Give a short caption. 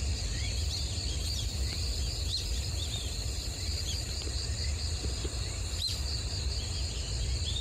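Steady chorus of insects trilling.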